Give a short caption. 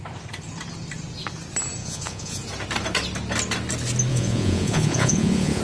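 A wrench clicks and clinks against the bolts of a motorcycle's exhaust muffler as it is taken off, with a series of short metal clicks.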